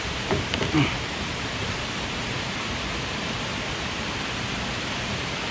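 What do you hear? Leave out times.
Steady rushing noise.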